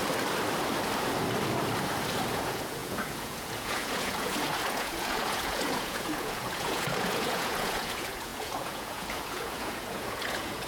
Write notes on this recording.
Next to the port wall are hundreds of huge concrete blocks which are designed to break up the waves. You can climb around these blocks and get right next to the water, and that is where the recording was taken. ZOOM H1